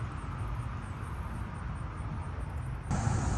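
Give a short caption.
Steady outdoor background: a low rumble with faint insect chirring.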